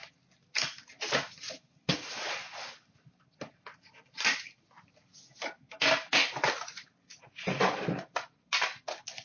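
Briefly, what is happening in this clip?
Plastic wrapping being torn off and crumpled as a sealed box of hockey cards is unwrapped and opened by hand: an irregular run of short crackles and rustles.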